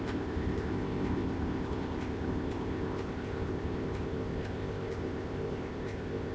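Steady background hum and hiss with one constant mid-pitched tone, like an appliance or fan running in the room.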